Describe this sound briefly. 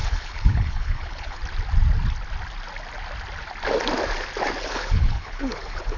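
Shallow muddy stream water rushing steadily.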